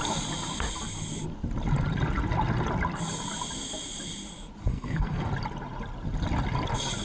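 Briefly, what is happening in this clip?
Scuba diver breathing through a regulator underwater.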